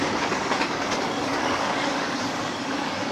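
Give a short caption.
BNSF double-stack intermodal freight train's well cars rolling past: a steady noise of steel wheels on rail with a running clickety-clack of the trucks.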